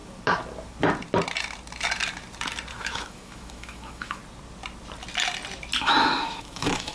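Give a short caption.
Spoon and cutlery on a ceramic plate: scattered sharp clinks and taps.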